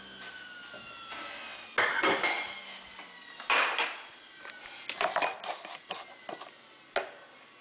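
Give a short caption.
Fresh vegetable juice pouring from a juicer's spout into a glass mug, a running stream with a tone that rises slowly as the mug fills.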